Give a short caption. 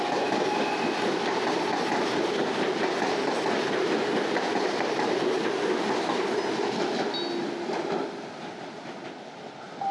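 Electric multiple-unit commuter train (ViaMobilidade Frota C) pulling away from a station.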